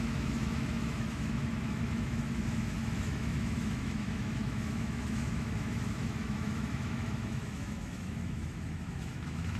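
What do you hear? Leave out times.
Diesel farm tractor engine running steadily.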